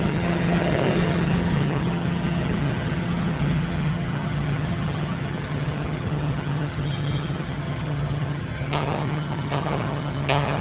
Soundscapes > Urban
Paco Park, Manila Philippines
A green refuge in the city where footsteps echo softly within circular walls. Paco Park, once a resting place turned into a serene park for reflection and rest. The blend of history and calm makes it a quiet escape from Manila’s rush. Specific sounds you can hear: student chatter, slight vehicle sounds, wind, birds, usual quiet park, and more.
Manila, Quiet-Ambience, Park, People, Field-Recording, Urban, Paco-Park, Vehicles